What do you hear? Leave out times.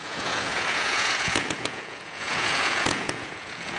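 Fireworks display going off in a steady run.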